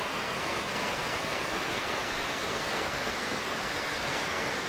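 Steady rushing of a mountain stream, an even hiss of flowing water with no breaks.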